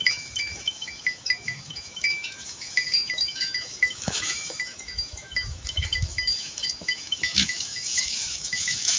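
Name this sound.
tinkling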